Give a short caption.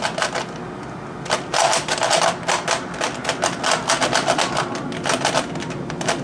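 Rapid plastic clicking and clattering of a FII 3x3 speed cube, lubricated with shock oil, being turned one-handed in bursts of fast turns with short pauses between them.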